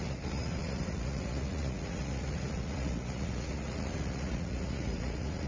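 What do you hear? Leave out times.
Harbour ferry boat's engine running with a steady low drone, with water rushing along the hull.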